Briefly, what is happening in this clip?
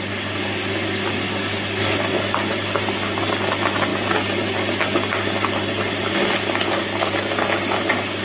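Thick strawberry jam boiling in a stainless steel pot as it cooks down: a dense crackle of bubbling pops.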